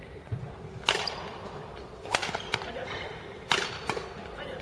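Badminton rackets striking a shuttlecock in a doubles rally: a string of sharp hits roughly a second apart, with short squeaks of shoes on the court floor between them.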